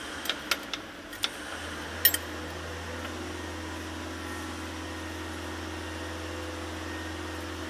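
A few light metal clinks, then an electric motor's steady hum starts about one and a half seconds in and cuts off near the end.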